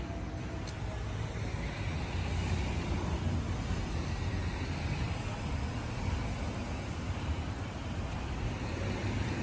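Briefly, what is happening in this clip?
Street traffic ambience.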